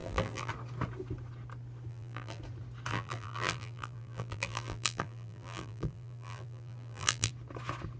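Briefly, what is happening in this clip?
Plastic opening picks clicking and scraping in the seam of an Amazon Fire HD 8 tablet's plastic back case as it is pried apart, with irregular sharp clicks from the case's snap clips being worked loose.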